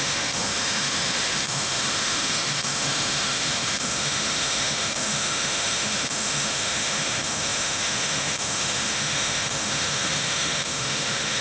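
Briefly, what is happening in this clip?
CO2 laser cutting machine running as it cuts a pattern into 0.3 mm brass sheet: a steady, even hiss.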